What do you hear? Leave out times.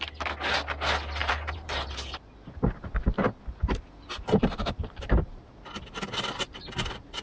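Aluminium solar-panel mounting rails and L brackets being handled and fastened on a corrugated steel roof.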